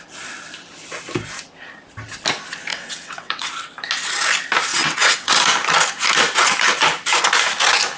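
Scissors snipping through a sheet of diamond-painting release paper, with the paper rustling. It starts as faint handling of the paper, and from about three and a half seconds in there is a quick run of loud, crisp cuts.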